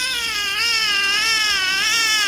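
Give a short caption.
Young kitten meowing loudly while being stroked on the head.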